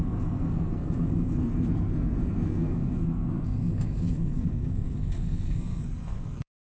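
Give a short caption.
Steady low rumble of a car's engine and tyre noise, heard from inside the moving car.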